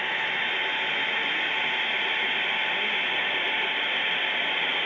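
HO-scale Union Pacific model train running on its track close by: a steady rushing, grinding noise of the running gear and drive.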